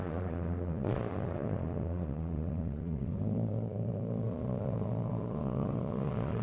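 Yamaha MT-07's parallel-twin engine running steadily at low throttle as the bike rolls slowly through a concrete parking garage, with a brief rush of noise about a second in.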